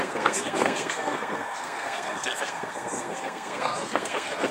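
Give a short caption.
Indistinct chatter of spectators over a steady outdoor background hiss, with a few small clicks.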